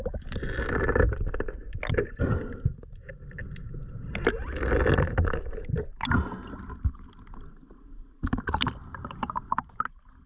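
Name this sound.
water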